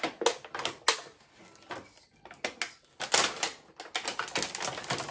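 Clear plastic packaging and small plastic parts handled and pulled out of a box: irregular crackles and clicks.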